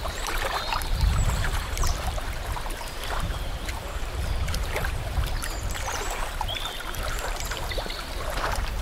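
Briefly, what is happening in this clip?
Small waves lapping and washing onto a sandy beach, a steady water wash that swells and ebbs irregularly, with a low rumble underneath.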